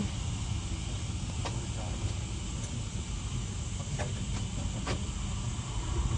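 Steady background hiss with a low rumble underneath and a few faint ticks.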